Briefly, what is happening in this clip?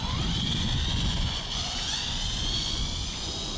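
Arrma Typhon TLR RC buggy accelerating.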